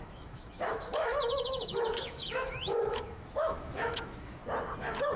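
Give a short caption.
A dog barking repeatedly, in short separate barks spread through the moment.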